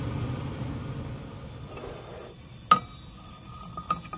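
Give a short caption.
Pork backbones boiling hard in a stainless steel stockpot.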